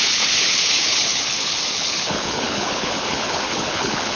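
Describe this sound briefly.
Spring water gushing out at a spout, a steady rush of flowing water.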